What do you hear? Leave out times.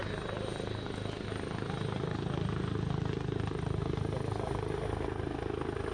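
AgustaWestland HH-139A (military AW139) helicopter in flight: the steady beat of its five-blade main rotor and the running of its twin turboshaft engines as it flies toward the listener.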